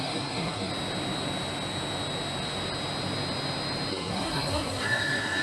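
Robotic paint-booth spray heads (rotary-bell atomizers) working on a car body: a steady rushing noise with thin, high, steady whines over it. About four and a half seconds in, the high whine gives way to a lower steady whine.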